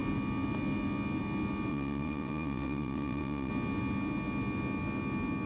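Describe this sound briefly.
Cabin noise of an Airbus A320 in flight, heard from a seat by the wing: its CFM56-5B turbofan engines and the rush of air make a loud, steady noise, with a steady high whine over it.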